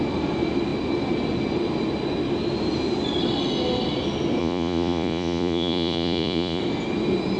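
JNR 113 series electric train rolling slowly forward with a steady rumble, and a high wheel squeal that comes in twice, about two and a half and five and a half seconds in.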